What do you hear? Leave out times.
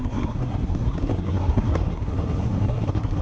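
2007 Harley-Davidson Street Bob's V-twin engine running at a steady cruising speed, with heavy wind rush over a helmet-mounted microphone.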